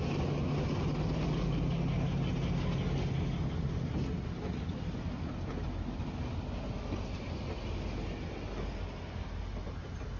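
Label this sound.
diesel locomotive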